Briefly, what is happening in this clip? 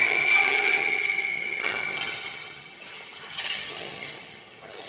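Inline roller hockey play in an echoing arena: knocks and thumps of puck and sticks against the boards, with players calling out.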